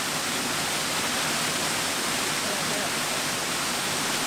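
Waterfall rushing, a steady loud hiss of falling water. A brief low thump comes near the end.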